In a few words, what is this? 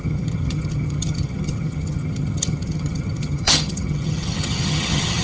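plastic reservoir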